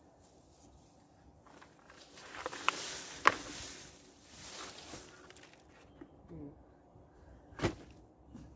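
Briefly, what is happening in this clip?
A potted ginger plant being knocked out of its black plastic pot.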